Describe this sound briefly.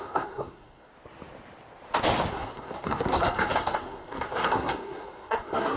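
Footsteps crunching on rubble and grit on a concrete bunker floor.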